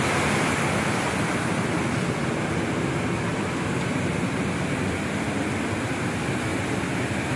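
River water rushing over rapids: a steady, even rush of water that eases slightly toward the end.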